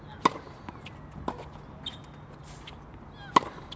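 Tennis racket striking the ball on serves: two sharp, loud hits about three seconds apart, with a fainter knock between them.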